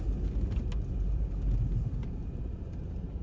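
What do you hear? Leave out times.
Steady low rumble of a car's engine and road noise heard from inside the cabin as it rolls slowly along a snowy street, with a couple of faint clicks.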